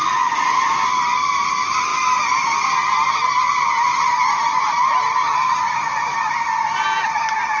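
Pickup tyres spinning and squealing against the road in a tug of war between a Toyota Hilux and a Ford Ranger strapped tail to tail: a loud, steady squeal that sinks slightly in pitch toward the end.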